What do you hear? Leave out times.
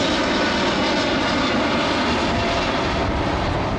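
Boeing 787-9's Rolls-Royce Trent 1000 turbofans at takeoff power as the jet lifts off and climbs out past the listener. The engine noise swells into a steady, loud rumble with a thin whine that slides down in pitch as the aircraft passes.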